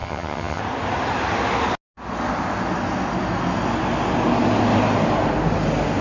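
Highway traffic with trucks passing below: a steady rush of tyre and engine noise with a low rumble that swells as vehicles go by. The sound cuts out completely for a moment about two seconds in.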